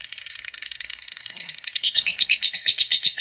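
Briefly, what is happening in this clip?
Lovebird giving its long 'ngekek' chatter.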